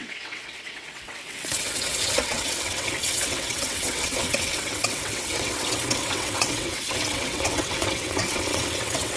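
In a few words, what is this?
water tap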